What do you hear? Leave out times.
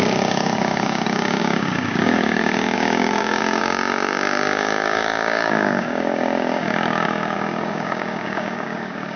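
Motorcycle engines running and revving as they ride past.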